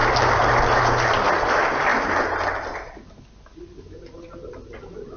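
Applause in a council chamber, dying away about two and a half seconds in and leaving a faint murmur of voices.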